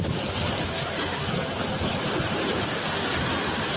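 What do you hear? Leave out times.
Rough sea with big waves breaking and washing in against the shore, with strong wind buffeting the microphone in uneven gusts.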